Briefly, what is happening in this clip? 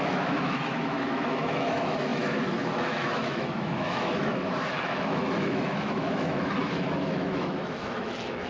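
Harrier II jump jet's Pegasus turbofan running at high power in slow, jet-borne flight with its exhaust directed downward.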